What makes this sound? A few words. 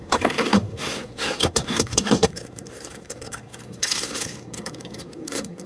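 screws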